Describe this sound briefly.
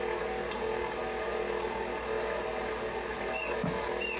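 Electric mixer running steadily with a constant motor hum as it mixes butter, vanilla and powdered sugar.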